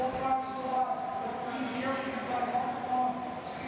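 Several 1/10-scale electric RC touring cars racing on a carpet track, their motors and gears making overlapping whines that shift up and down in pitch as the cars speed up and slow through the corners.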